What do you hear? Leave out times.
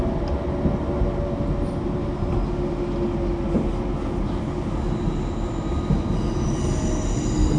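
Bombardier Class 378 electric multiple unit running, heard from inside: a steady rumble of wheels on track with a faint whine from the traction motors that shifts slowly in pitch.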